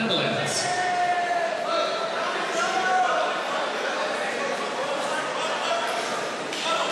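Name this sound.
voices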